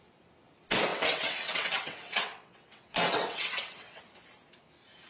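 A bat smashing into a flat-screen TV: two heavy blows about two seconds apart, each a sharp crash followed by about a second of crackling as the screen breaks.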